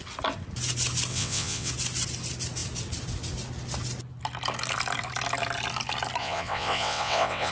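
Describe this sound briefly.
Food-preparation sounds: sharp snips and cracks of poultry shears cutting through a raw chicken.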